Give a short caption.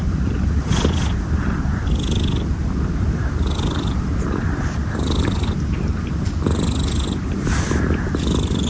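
Domestic cat purring steadily close up.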